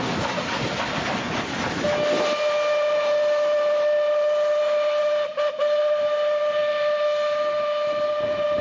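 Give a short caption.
MÁV class 424 steam locomotive and its vintage coaches passing, with rumbling and wheel clatter that grows louder.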